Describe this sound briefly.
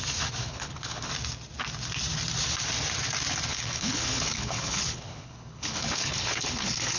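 Sheets of paper and plastic cling wrap rustling and crinkling as a clothes iron is run over the paper and the paper is handled and lifted.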